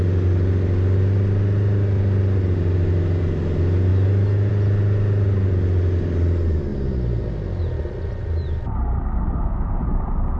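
A four-wheel drive's engine pulling steadily up a steep rocky hill in second gear low range, a deep, steady drone. About two-thirds of the way in the note turns rougher and less even.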